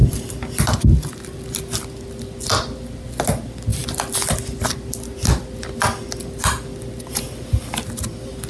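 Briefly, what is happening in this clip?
Pink slime being squeezed, kneaded and pressed flat by hand on a hard countertop, giving irregular sharp pops, clicks and crackly squelches as air pockets burst.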